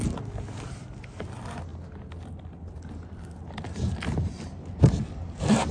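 Asphalt T-lock shingles handled and slid into place over a plywood roof deck: rustling and scraping, then a few sharp knocks and taps in the last two seconds, the loudest about four and a half seconds in.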